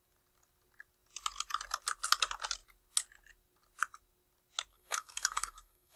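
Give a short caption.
Typing on a computer keyboard.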